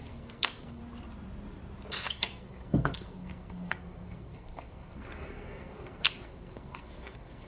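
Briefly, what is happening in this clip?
Close-miked chewing of sauce-covered rotisserie chicken, with scattered sharp, wet mouth clicks and smacks.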